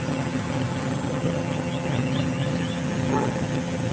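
A steady low hum over even background hiss, with a quick run of about six high chirps about halfway through.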